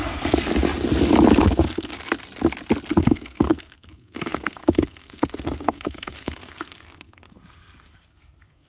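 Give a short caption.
Wet particle mix and groundbait being scooped from a plastic bucket and dropped into a carp bait boat's hopper, rustling and squelching.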